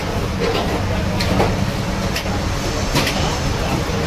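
Steady low background rumble with a few brief clicks and taps scattered through it.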